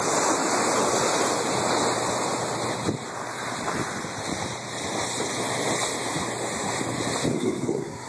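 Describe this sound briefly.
Rushing water of the R/V Roger Revelle's bow wave as the ship moves through open sea, with wind buffeting the microphone: a steady rush that swells and eases slightly.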